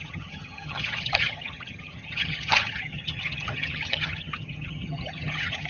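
Water lapping and splashing softly around a small boat drifting slowly through a waterway, with a few short, irregular splashes about once a second over a low steady rumble.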